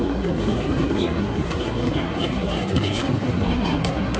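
A bird giving a run of short high chirps, each dropping in pitch, about one to three seconds in, over a steady low rumble.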